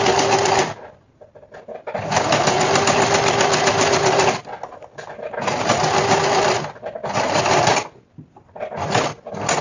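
Domestic sewing machine stitching fabric in four short runs with pauses between: a steady whir with rapid, even needle clicks. The longest run comes about two seconds in.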